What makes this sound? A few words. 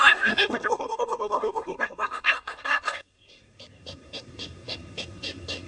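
hedgehog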